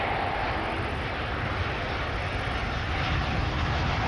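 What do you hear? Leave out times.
Boeing 787-8 jet engines on final approach, with a steady whine and rumble, growing to a loud, deep rumble as the airliner touches down and rolls out along the runway.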